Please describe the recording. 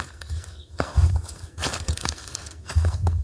Sound effects > Human sounds and actions
Stepping on ice and walking on frozen ground and snow.